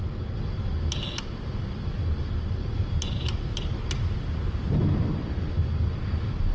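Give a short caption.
Industrial robot arm working at a bolt rack.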